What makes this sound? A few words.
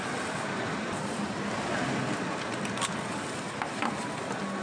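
whipped cream dispenser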